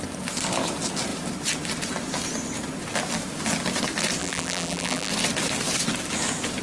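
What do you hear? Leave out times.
Puppies nursing and squirming against their mother on crinkly puppy pads.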